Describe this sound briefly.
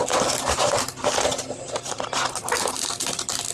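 A rolled diamond painting canvas and its plastic wrapping crinkling and rustling in irregular bursts as they are handled and unrolled.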